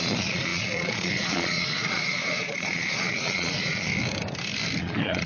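Shimano Tiagra 130 big-game reel being cranked to win back line from a hooked marlin, its gears whirring under load, over the steady running of a boat engine.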